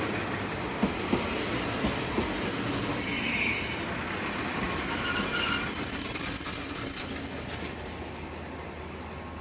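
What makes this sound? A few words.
diesel railcar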